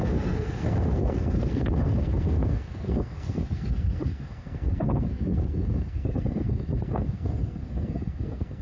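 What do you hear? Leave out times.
NJ Transit Multilevel passenger cars rolling slowly past close by: a steady rumble of wheels on rail with repeated clicks as the wheels cross rail joints.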